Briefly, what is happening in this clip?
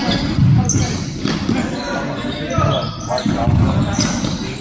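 Futsal ball being kicked and bouncing on a hard indoor court, with shoes squeaking on the floor and players calling out, all echoing in a large hall.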